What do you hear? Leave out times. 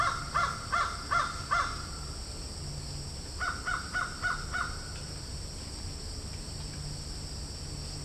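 A flock of birds cawing in bursts.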